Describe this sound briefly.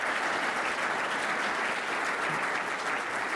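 Audience applauding steadily, a dense clatter of many hands clapping at once.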